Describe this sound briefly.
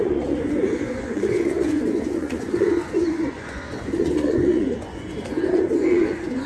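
Domestic pigeons cooing over and over in low, repeated phrases.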